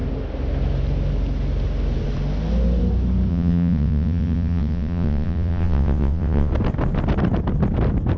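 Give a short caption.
A small boat's outboard motor running.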